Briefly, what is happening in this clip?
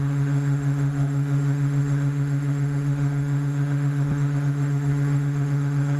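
Brushless motors of a 250-size FPV racing quadcopter spinning at a steady armed idle, an even hum.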